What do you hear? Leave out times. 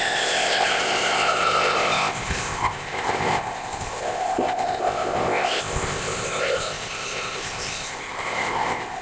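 Wood lathe spinning a wooden blank while a hand-held turning tool cuts into it, a steady scrape of wood being shaved off.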